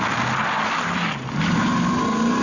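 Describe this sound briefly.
Maserati coupé's V8 accelerating hard through a bend, revving up through the gears with short breaks at the shifts.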